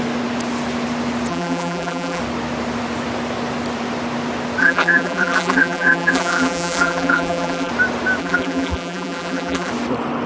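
A person whistling a short run of about a dozen brief notes that drift slightly down in pitch, starting about halfway in, over a steady low hum.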